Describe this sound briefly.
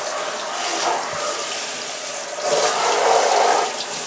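Handheld shower spray jetting water through a tumble dryer's condenser unit in a shower tray, flushing out trapped lint and hair.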